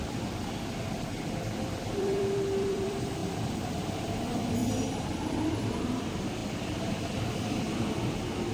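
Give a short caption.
MTR East Rail Line R-train electric multiple unit pulling out of the station: motor and wheel-on-rail noise that stays loud through the first two-thirds as the cars roll past.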